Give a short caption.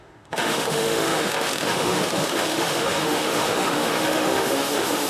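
Cordless electric ratchet running, backing out a spindle mounting bolt on a mower deck: a short burst.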